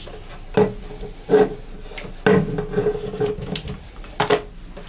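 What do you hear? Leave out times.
Irregular clicks and knocks of hard plastic parts being handled as a bicycle pump's hose connector is fitted onto a homemade adapter screwed into a washing-machine water-inlet solenoid valve.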